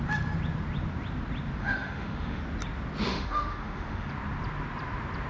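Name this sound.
bird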